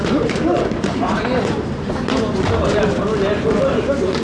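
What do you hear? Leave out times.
Boxing gloves striking guards and bodies in a live exchange.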